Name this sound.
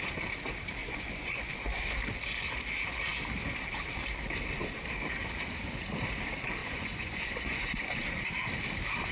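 water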